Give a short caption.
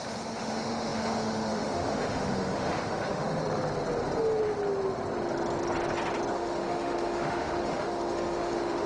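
A 1996 NovaBUS RTS bus's Detroit Diesel Series 50 four-cylinder diesel engine idling.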